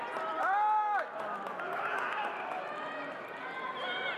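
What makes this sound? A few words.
shout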